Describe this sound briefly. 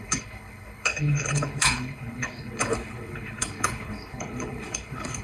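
Light, irregular clicks and small knocks of hands fitting hardware onto a telescope's metal dovetail plate.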